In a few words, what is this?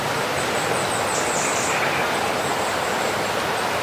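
bird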